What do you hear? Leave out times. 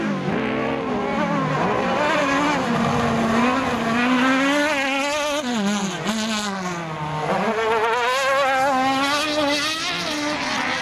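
Autocross race car engines running hard on a dirt track, the pitch climbing and dropping again and again as the cars accelerate, lift off and change gear.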